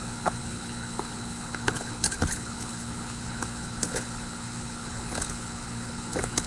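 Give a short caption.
Steady room hum with scattered short crackles and clicks from a foil trading-card pack being handled in the hands.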